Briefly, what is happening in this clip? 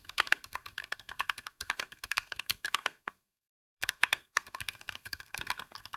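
Fast, continuous typing on a 65% mechanical keyboard fitted with KK Light Wave V2 linear switches lubed with 106 oil, with an aluminium plate and ABS keycaps; it makes a steady stream of key clacks.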